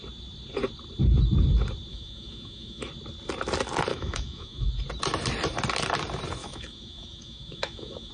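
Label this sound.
chewing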